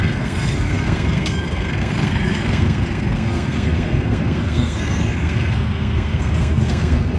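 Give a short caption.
Diesel-hauled passenger train rolling past: a steady low rumble of the locomotive and coaches, the wheels knocking over the rail joints, and several brief high squeals from the wheels along the way.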